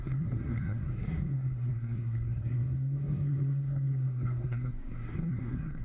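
Modified 3rd-gen Toyota 4Runner rock crawler's engine pulling under load over rocks: it revs up about half a second in, holds a steady drone for several seconds, then eases off.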